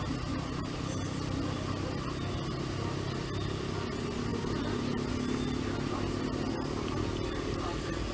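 Low, steady engine-like hum that grows stronger through the middle and eases off near the end.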